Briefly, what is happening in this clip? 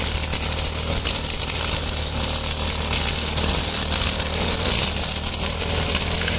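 Small four-stroke engine of a wheeled (trolley-type) brush cutter running at high revs as its spinning cutting head mows through tall grass. The engine sags several times and climbs back up.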